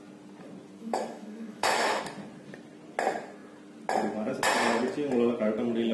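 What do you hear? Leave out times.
About a dozen sharp, irregular metallic knocks on a steel threaded rod set through a ceiling fan's top bearing, tapping the bearing out of its cast end cover. Each knock rings briefly.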